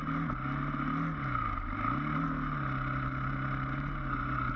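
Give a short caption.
Motorcycle engine heard from the bike itself while riding a dirt trail.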